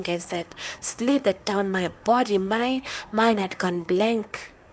The Book Cafe, Harare, Zimbabwe - More Blessings, “Kiss me good-bye…”
More Blessings, “Kiss me good-bye…”
more poems and an intro archived at :